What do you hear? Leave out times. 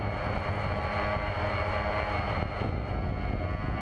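Electric motor and propeller of a radio-controlled model airplane running steadily in flight, heard from a GoPro mounted on the plane: a constant drone with a high steady tone over rushing noise.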